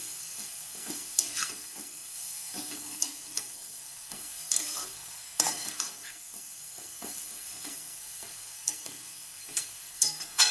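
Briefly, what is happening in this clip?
Grated radish sizzling in a little oil in a steel kadhai while a metal spatula stirs it, scraping and clicking against the pan at irregular intervals. The sizzle slowly dies down.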